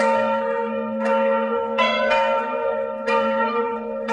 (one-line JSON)
{"title": "Rue du Maréchal Foch, Brillon, France - Brillon (Nord) - église St-Armand", "date": "2021-03-15 14:00:00", "description": "Brillon (Nord)\néglise St-Armand\nVolée 2 cloches", "latitude": "50.44", "longitude": "3.33", "altitude": "20", "timezone": "Europe/Paris"}